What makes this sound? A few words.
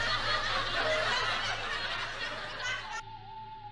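laughter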